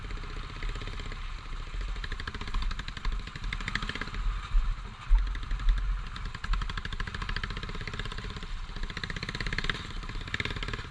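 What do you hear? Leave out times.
Royal Enfield motorcycle engine running, its loudness rising and falling.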